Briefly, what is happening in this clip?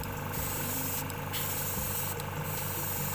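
A small motor running with a steady hum.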